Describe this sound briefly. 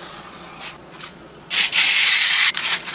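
Scissors cutting through a sheet of baking paper.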